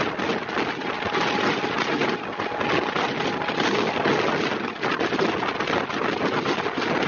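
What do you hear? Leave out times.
Heavy wind buffeting the microphone of a camera held out of a fast-moving train, over the train's steady running rumble.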